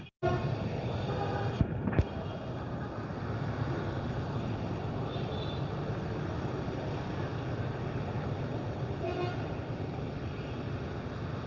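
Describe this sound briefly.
Steady road traffic noise.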